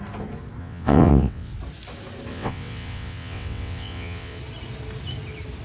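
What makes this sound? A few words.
thump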